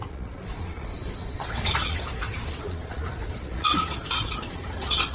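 Water splashing in a steel bowl as fish pieces are washed by hand, with a few sharp clinks against the metal bowl, the loudest about four seconds in.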